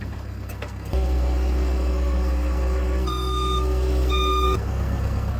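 ASV tracked skid steer's engine running, louder from about half a second in and easing back near the end, with two long backup-alarm beeps about a second apart.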